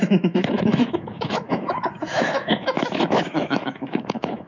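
A person laughing in short pulses, then a run of sharp clicks and knocks from a phone being jostled in the hand.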